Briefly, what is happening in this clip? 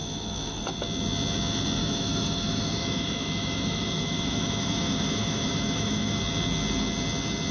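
Small ultrasonic cleaner running with a small circulation pump pushing water and air through tubing into the tank.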